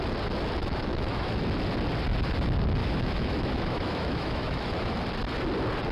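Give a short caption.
Steady rush of wind and road noise from a motorcycle riding at highway speed, with wind buffeting the microphone.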